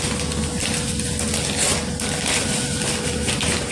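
Paper flan-powder sachets rustling as they are handled, with small ticks and scrapes of a spoon emptying the powder into a metal pot of milk. A faint steady hum runs underneath.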